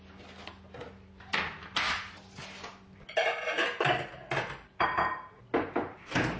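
Ceramic plates and bowls clinking and knocking together as they are taken out of a dishwasher rack and stacked into a cupboard. A few scattered knocks give way, about three seconds in, to a quick run of ringing clinks.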